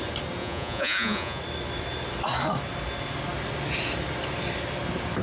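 A man's short breathy coughs or grunts, three of them: about a second in, about two and a half seconds in, and near the end. A steady low hum runs underneath.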